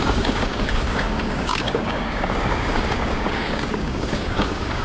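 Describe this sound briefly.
Electric mountain bike's knobby tyres rolling over a dirt trail strewn with dry leaves, with steady rumble and many scattered crackles and clicks from leaves, twigs and the bike rattling over the ground.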